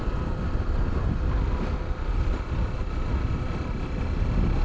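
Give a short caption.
Motorcycle engine running under way, heard from a helmet-mounted microphone over road and wind noise.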